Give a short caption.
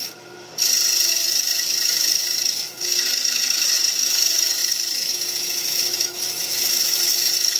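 A mahogany bowl spinning on a wood lathe with a tool held against the wood, making a steady hiss, broken a few times by brief gaps where the tool lifts off.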